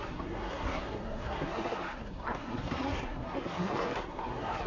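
Beach sound: shallow seawater washing over sand and around rocks, with the chatter of people on the beach.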